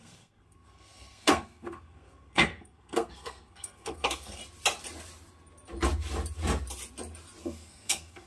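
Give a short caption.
Metal cookware and gas-stove parts being handled and scrubbed clean.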